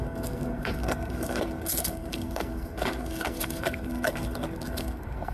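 Dog chewing raw meaty bones: a run of sharp, irregular crunches, most of them between about a half and four seconds in, over a faint steady hum.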